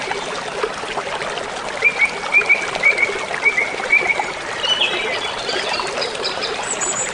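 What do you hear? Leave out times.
Birds chirping in short scattered phrases over the steady rush of running water, as from a stream. The loudest chirps come in a few quick runs.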